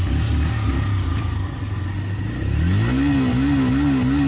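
Motorcycle engine idling with a steady low hum, then revved up about three seconds in, its pitch wavering evenly up and down as the throttle is worked.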